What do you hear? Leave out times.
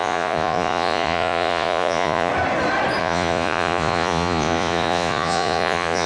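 Spectators' voices echoing around a large gymnasium, with a basketball dribbled on the hardwood court.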